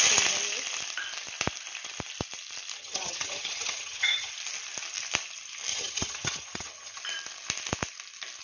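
Sliced green capsicum, carrot and cabbage tipped into hot oil in a kadai, sizzling loudly the moment they hit the oil. It settles into steady frying with scattered crackling pops.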